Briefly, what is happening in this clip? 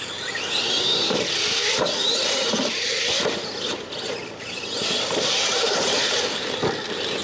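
Radio-controlled monster trucks racing on a dirt track: their electric motors whine, rising and falling in pitch with the throttle, over the hiss and grit of tyres on loose dirt. Several sharp knocks come as the trucks hit and land off the ramps.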